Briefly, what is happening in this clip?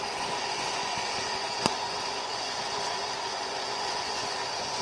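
GAZ-63 truck's six-cylinder flathead petrol engine running steadily.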